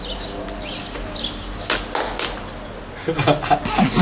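Small birds chirping in the background, three sharp smacks about two seconds in, then a burst of people laughing near the end.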